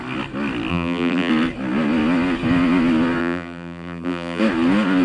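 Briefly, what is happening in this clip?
Motocross dirt bike engine, heard close up from the bike itself, revving up and falling back over and over as it is ridden round the track.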